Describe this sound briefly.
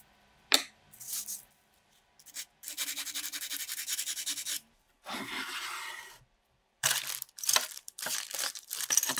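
Steel bayonet parts being worked and handled.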